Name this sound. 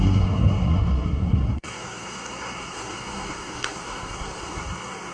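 wind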